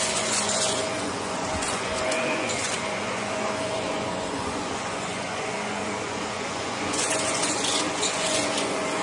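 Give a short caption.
Shark vacuum cleaner running steadily over a thick shag rug, its motor holding a steady hum.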